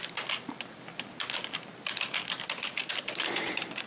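Typing on a computer keyboard: runs of light, quick key clicks with a short pause about a second in.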